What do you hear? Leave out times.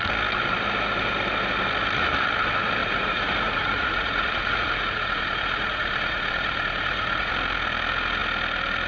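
Motorcycle engine running under way, with wind and road noise, heard from a camera mounted on the bike.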